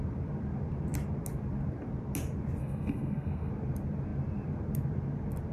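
Metal tweezer tips clicking lightly against a fingernail and a nail sticker as the sticker is placed: about six short sharp ticks, the loudest about two and a half seconds in, over a steady low hum.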